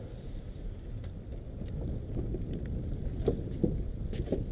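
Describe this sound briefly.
Mountain bike rolling down a dirt trail, picked up by a helmet-mounted camera.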